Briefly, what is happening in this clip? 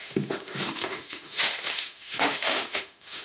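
Plastic shrink-wrap crinkling and tearing as it is pulled off a cardboard box, in irregular crackles and rustles with a few sharp clicks.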